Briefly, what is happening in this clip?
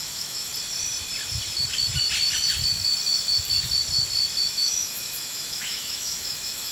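Insects trilling.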